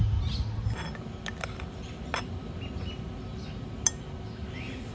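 Small metal clinks of nose pliers working the guide pins out of a scooter's rear CVT pulley sleeve, a few light clicks and one sharp clink about three and a half seconds in. Birds chirp near the end.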